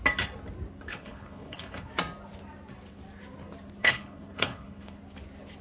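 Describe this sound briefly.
Irregular sharp metal clinks and taps of a steel L-shaped lug wrench being fitted onto wheel nuts and turned, tightening a car wheel back on.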